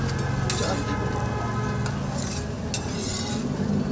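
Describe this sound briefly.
Food sizzling on a flat-top griddle, with a metal spatula scraping and clicking sharply against the pan a few times.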